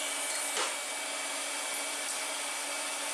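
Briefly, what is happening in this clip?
A few sharp metal knocks as aluminum blocks are set on the part.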